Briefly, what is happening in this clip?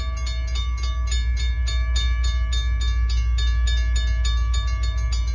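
A car passes.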